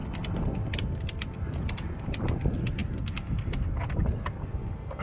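Hand-worked ratchet mechanism clicking irregularly, several clicks a second, over a steady low rumble.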